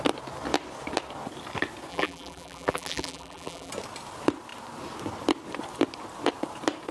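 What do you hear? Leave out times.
Chewing of a soft sausage bread roll: a string of irregular short mouth clicks.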